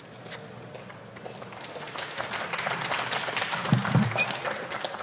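Audience applauding, building up about two seconds in and dying away near the end.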